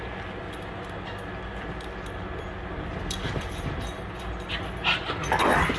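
A pug making small whining sounds, with a few louder noises near the end.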